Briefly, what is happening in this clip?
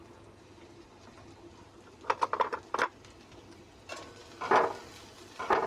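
A metal spatula scrapes and knocks against a metal kadai as diced potatoes, onion and peanuts are stirred and fried in ghee, with a faint sizzle underneath.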